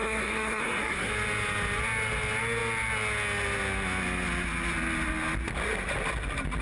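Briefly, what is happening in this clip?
Kawasaki sport motorcycle at racing speed.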